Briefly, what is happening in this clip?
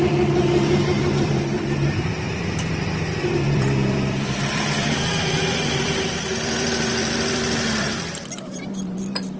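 A heavy-equipment diesel engine running steadily, its pitch shifting a little now and then.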